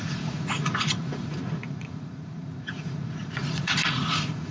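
Scattered clicks and taps from someone working a computer: a light cluster about a second in, then a sharper pair of clicks near four seconds in, over a steady low hum.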